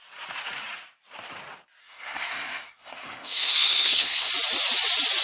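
A cobra hissing: four short hisses, then a long, loud hiss starting about three seconds in that cuts off suddenly.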